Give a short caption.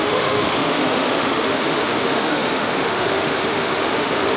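Steady rushing hiss of the air conditioning inside an R179 subway car.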